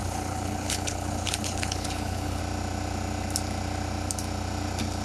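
Pioneer CLD-2950 LaserDisc player running: a steady low hum, with a handful of sharp clicks and ticks scattered through it.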